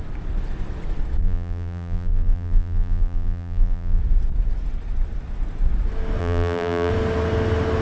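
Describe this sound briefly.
Heavy diesel engine running with a low rumble.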